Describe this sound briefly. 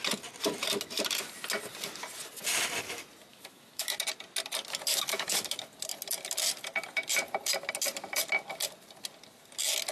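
Ratchet spanner with a 7/16 socket doing up a V-clamp.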